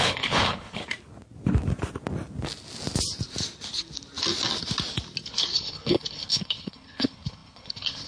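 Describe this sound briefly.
Marbles clicking and clattering along a plastic marble run track, in irregular bursts of sharp clicks.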